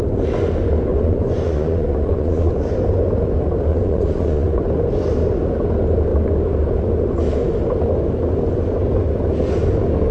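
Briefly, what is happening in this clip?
Steady low rumble of wind and road vibration on an action camera moving along a paved street, likely mounted on a bicycle.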